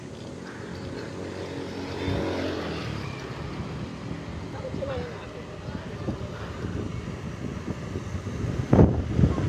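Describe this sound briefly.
Wind buffeting the microphone of a handlebar-mounted camera on a moving bicycle.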